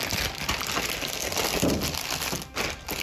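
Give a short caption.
Plastic packaging crinkling and rustling as the bagged electric motor parts are handled, a dense run of small crackles.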